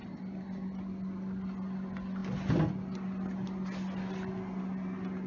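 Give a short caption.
Steady, even hum of a small electric motor on a fishing boat, holding one pitch.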